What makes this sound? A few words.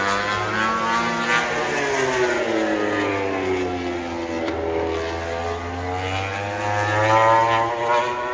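motorcycle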